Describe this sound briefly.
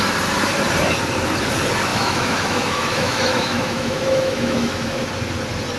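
City bus driving along a town street, heard from inside the cab: engine and road noise.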